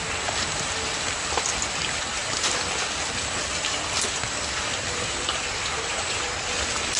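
Chili peppers being picked by hand: a few small snaps and leaf rustles, the sharpest one near the end, over a faint steady hiss.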